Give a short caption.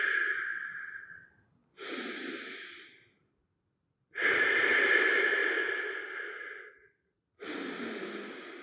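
A man's slow, deep, controlled breathing while holding a stretch: four breaths with short silent gaps between them.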